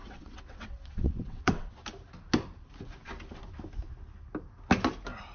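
Plastic tailgate trim panel of a Jeep being pulled off the door, its clips letting go in a series of sharp clicks and knocks, the loudest about five seconds in.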